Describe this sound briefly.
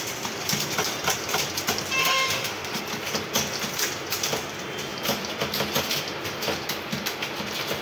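Many computer keyboards being typed on at once, a dense, continuous clatter of overlapping keystrokes.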